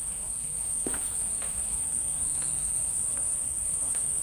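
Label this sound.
insects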